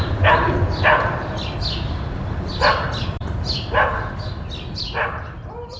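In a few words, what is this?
rooster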